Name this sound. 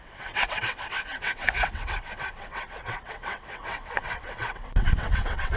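hand saw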